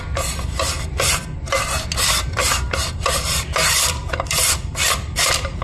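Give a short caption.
Recoil starter of a Johnson 5.5 hp outboard turning slowly under hand control as its rewind spring unwinds.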